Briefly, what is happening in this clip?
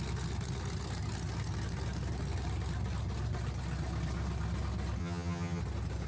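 Small-block Chevy V8 with headers and a loud exhaust running steadily during its break-in on a freshly built engine, very loud.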